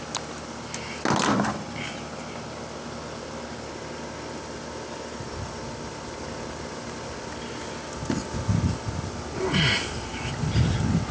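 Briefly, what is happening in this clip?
Hands working a new fuel hose into the plastic fuel tank of a small two-stroke pole saw: a few sharp taps or clicks.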